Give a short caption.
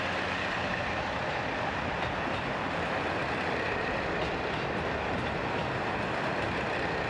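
Asahiyama Zoo train, a KiHa 183 series diesel multiple unit, running slowly past along the platform: diesel engines and steel wheels on the rails, steady and loud. Its wheels carry flat spots.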